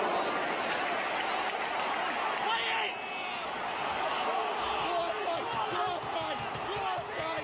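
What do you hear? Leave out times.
Football stadium crowd of thousands singing and shouting together, a dense wall of voices.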